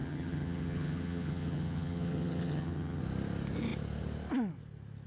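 Motorcycle engine running steadily under way, heard from the rider's seat together with road and wind noise. About four seconds in comes one brief, loud sound that falls in pitch.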